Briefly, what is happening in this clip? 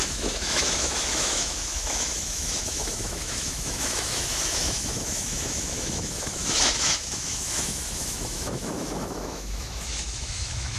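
Wind buffeting the microphone of a camera moving fast downhill, over the hiss and scrape of snowboard edges carving across packed snow.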